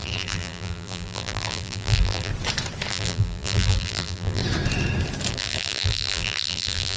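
A Panini NBA Hoops trading-card pack wrapper being torn open and crinkled, in faint scattered crackles that get busier about five and a half seconds in.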